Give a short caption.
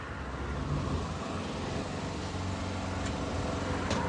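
Volkswagen combi van driving along the road.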